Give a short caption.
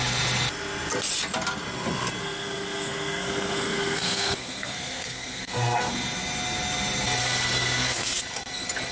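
Automatic lock-cylinder rotor machining machine working brass rotors: spindles drilling pin holes and milling slots, a steady machine hum with sharp mechanical clicks now and then.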